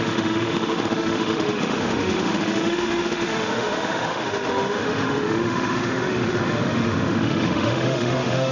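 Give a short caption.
Several vintage two-stroke snowmobile engines running at once, holding steady revs that step up and down as the sleds pull away.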